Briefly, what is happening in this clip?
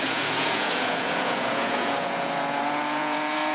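Vintage race car engines running hard on a circuit, several cars going by one after another, the engine pitch climbing through the gears and dropping away as each passes.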